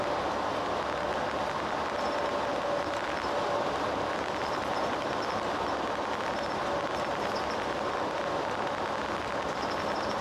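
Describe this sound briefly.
Airport limousine coach bus running at a steady pace, heard inside the cabin: a constant drone of engine and tyre noise with no break in level.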